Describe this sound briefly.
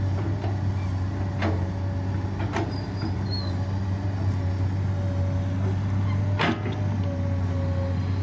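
Komatsu PC200-8 hydraulic excavator's diesel engine running steadily under working load, with a dozen or so sharp clanks and knocks scattered through it as the machine works.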